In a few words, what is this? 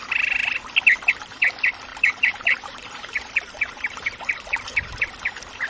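bird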